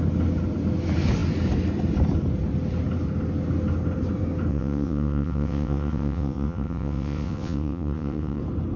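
Fan heater running: a steady low hum with a faint constant tone, and a few light rustles.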